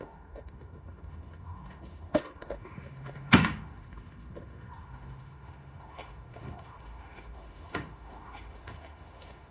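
An American bulldog licking and mouthing a piece of raw food, with small wet clicks and a few sharp knocks: about two seconds in, a louder one a second later, and another about seven and a half seconds in.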